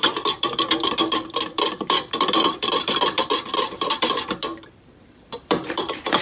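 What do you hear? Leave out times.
Metal spoon stirring water in a plastic cup, clinking rapidly against the cup's sides.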